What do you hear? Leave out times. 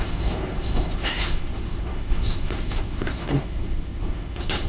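Scattered light scratches and small taps of charcoal sticks and drawing tools being handled on paper, over a steady low hum.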